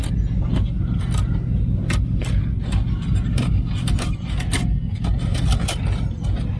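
Scattered light metallic clicks and rattles as hands work over a power seat's frame and wire springs, over a steady low rumble.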